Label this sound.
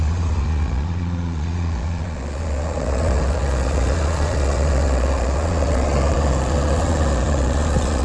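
skidder engine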